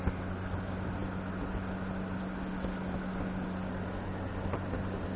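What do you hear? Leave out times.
Car engine hum and road noise from a moving car.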